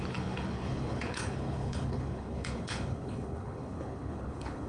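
Hard plastic clicks of a power adapter's detachable plug head being handled and fitted back on, several separate clicks with the sharpest a little under three seconds in.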